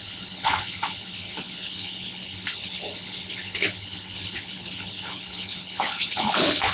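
Oil sizzling steadily in a non-stick kadhai as chopped garlic, ginger and green chilli fry, with onion pieces dropped in and a few light knocks of a wooden spatula. The stirring grows busier near the end.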